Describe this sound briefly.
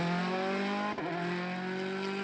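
Rally cars at full throttle on a tarmac stage, one after another: each engine's note climbs steeply and drops back at every gear change, with a few sharp cracks between shifts.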